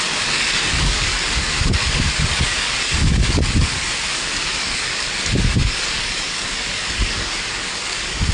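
Steady heavy rain during a thunderstorm, a constant hiss, broken by a few short low thumps, the loudest about three seconds in.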